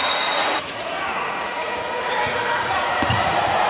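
Handball game in an arena: crowd noise with a short high whistle near the start, then, after a sudden drop in level, a quieter crowd and a handball bouncing on the court.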